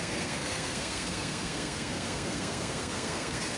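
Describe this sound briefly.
Ocean surf breaking on a beach: a steady rush of waves.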